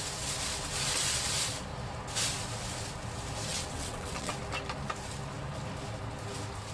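A steady low mechanical hum, with several short bursts of hiss and a few light clicks from kitchen work.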